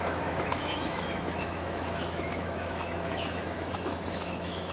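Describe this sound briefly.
Tropical forest insects droning steadily at a high pitch, with many short scattered chirps over a faint low hum.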